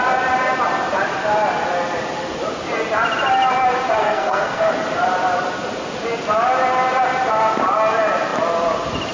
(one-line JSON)
{"title": "Huancayo. Misa en la distancia.", "date": "2011-08-23 20:32:00", "description": "Soundscape bye acm", "latitude": "-12.02", "longitude": "-75.18", "altitude": "3409", "timezone": "America/Lima"}